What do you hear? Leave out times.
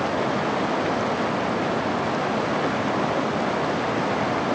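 River water rushing steadily over rapids and along the current.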